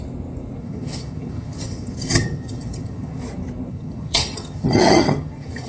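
Crispy pastry being bitten and chewed with faint crunches, then a sharp knock and a scrape lasting about half a second as a large plate is pushed along the kitchen countertop.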